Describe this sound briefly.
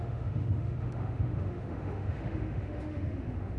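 Outdoor street ambience: a steady low hum under a background haze, with faint voices.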